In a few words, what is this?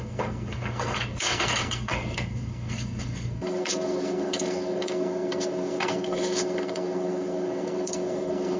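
cordless drill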